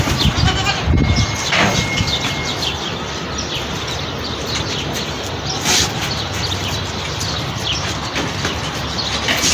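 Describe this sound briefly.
A flock of black shamil pigeons cooing low, with a few sharp wing flaps and clicks as birds shift about.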